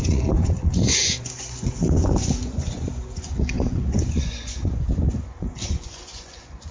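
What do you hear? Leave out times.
Two dogs play-fighting: growling and scuffling in bursts, with short lulls between bouts.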